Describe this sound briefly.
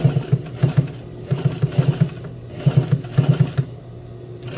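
Domestic sewing machine with a size 11 needle stitching through several layers of thick neoprene, running in two spells of short bursts with its motor humming between them; the stitches form without skipping.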